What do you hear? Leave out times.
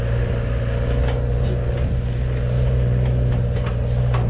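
Volvo ECR88 midi excavator's diesel engine running steadily as the machine tracks and works its boom, with scattered clicks and clanks on top.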